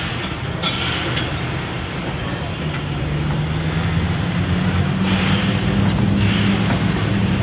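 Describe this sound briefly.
A steam-hauled passenger train running slowly, with a low rumble and scattered clanks and clicks from the wheels and carriages.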